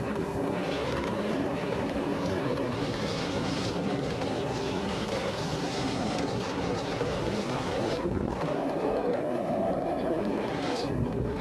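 Wind buffeting the microphone, a loud, steady rush of noise.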